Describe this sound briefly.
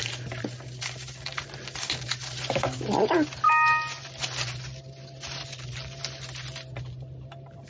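Paper strips rustling and crinkling as a paper chain is handled, with sharp clicks from a hand stapler joining the loops.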